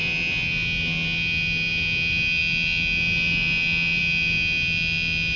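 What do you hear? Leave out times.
Electric motor and propeller of an Easy Glider RC model glider running steadily with a high whine.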